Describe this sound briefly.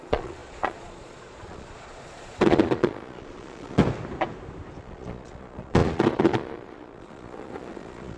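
Aerial firework display.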